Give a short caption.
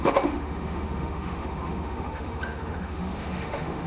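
Hero Xtreme 160R's single-cylinder engine idling steadily.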